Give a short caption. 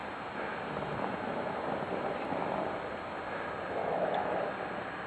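Jeep Grand Cherokee SUV driving slowly through snow: a steady mix of engine and tyres on snow under wind noise on the microphone, swelling a few times.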